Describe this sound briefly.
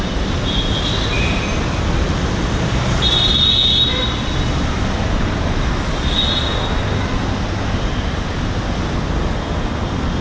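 Steady road traffic on a busy city street: cars and buses running past in a continuous rumble.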